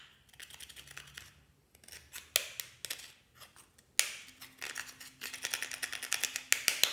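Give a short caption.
A metal spatula scraping and crumbling pressed makeup powder out of a plastic compact, in scratchy spells broken by several sharp clicks.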